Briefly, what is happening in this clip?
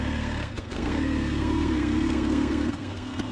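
Dirt bike engine running on a trail ride, its note rising and falling with the throttle.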